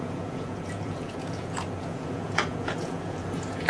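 Wet squishing of thick semolina-and-gram-flour batter being mixed by hand in a glass bowl, with a few light, sharp clicks.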